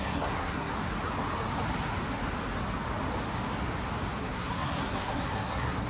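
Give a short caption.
Steady road traffic noise: a continuous rumble of passing cars, heaviest in the low end.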